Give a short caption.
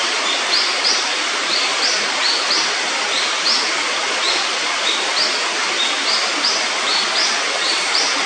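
Steady rush of river water, with many short, high chirps of small birds repeating throughout.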